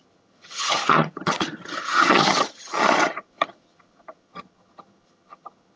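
Rustling and handling noise at a desk, about three seconds long starting about half a second in, among light scattered clicks and taps.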